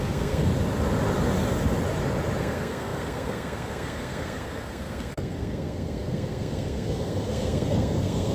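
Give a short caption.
Heavy storm surf breaking and washing up the beach in a strong wind, with wind buffeting the microphone.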